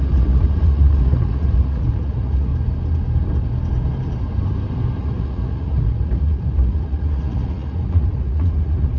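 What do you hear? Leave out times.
A car driving on a city street, heard from inside the cabin: a steady low rumble of engine and tyres on the road.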